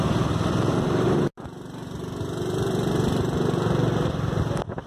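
Motorcycle engine running while riding, a fast steady pulsing. It cuts out abruptly for an instant about one and a half seconds in, then grows steadily louder again.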